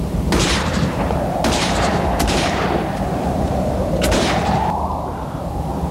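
Gunfire on a war-film soundtrack: four sharp reports spread over about four seconds, each trailing off, over a steady low rumble.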